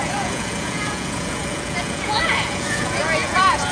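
Steady low rumble and hum of an inflatable slide's electric blower fan running. Children's voices call out over it in the second half.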